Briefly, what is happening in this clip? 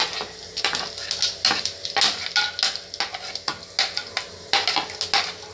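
A metal spoon scrapes and taps whole spices (dried red chillies, cinnamon sticks, cardamom pods) off a plate into a kadai of hot oil.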